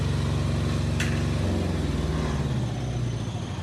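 Air-cooled generator engine running steadily, with a short click about a second in; partway through its running note changes, then drops and fades toward the end.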